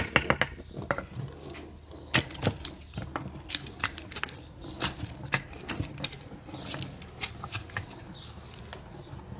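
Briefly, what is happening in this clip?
Hand-cranked metal meat grinder crushing Kinder Joy cups and their chocolate filling: an irregular run of clicks, cracks and wet squelches as the contents are forced through.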